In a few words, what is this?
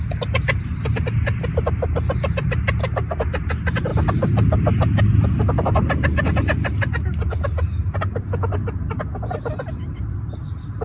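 chicken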